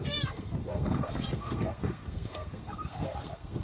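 Small dog barking in sharp, high-pitched yaps while running an agility course, with a person calling out at the same time.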